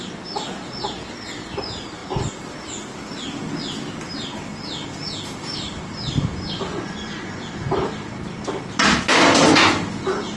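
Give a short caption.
Domestic hen clucking.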